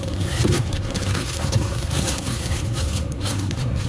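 Clear plastic bag crinkling as a bagged handgun is handled and lifted out of a cardboard box, with a sharp knock about half a second in and a lighter one a second later, over a steady low hum.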